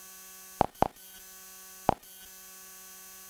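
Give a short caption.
Sharp single clicks as menus are navigated.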